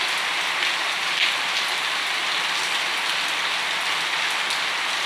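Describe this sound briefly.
Steady gentle rainfall, an even hiss of rain with scattered single drops ticking through it.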